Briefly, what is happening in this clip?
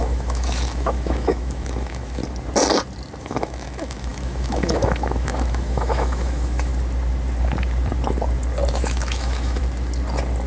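A big mouthful of Xylitol candy-coated chewing-gum pellets being bitten and chewed right at a lapel microphone: irregular crunches and wet chewing clicks.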